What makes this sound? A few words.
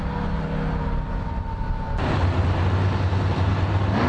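race car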